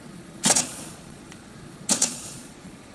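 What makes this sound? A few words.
door latch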